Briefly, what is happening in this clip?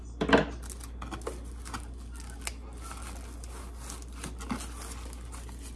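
A cardboard box being opened and unpacked by hand.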